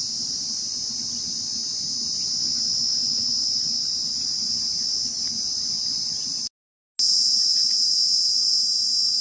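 Steady high-pitched chorus of crickets chirring, broken by a brief dropout about six seconds in.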